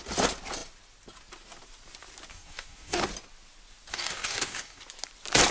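Cardboard boxes, packets and bagged items being rummaged through and shifted in a plastic tote, giving a handful of separate scrapes, rustles and knocks, the loudest near the end.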